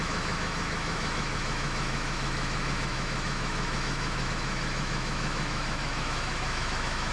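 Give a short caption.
A few light clicks and knocks.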